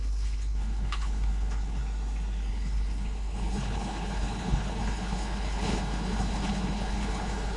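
Steady radio static hiss from a portable DVD boombox's FM receiver while its knob is turned and no station is tuned in, with a couple of faint clicks about a second in.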